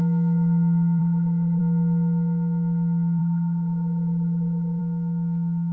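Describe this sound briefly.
Tibetan singing bowl tuned to E at about 164 Hz, a single struck note ringing on in a long, gently wavering tone that slowly fades away.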